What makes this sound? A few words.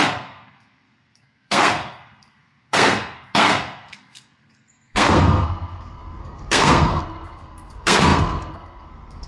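pistol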